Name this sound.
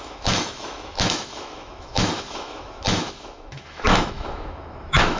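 pistol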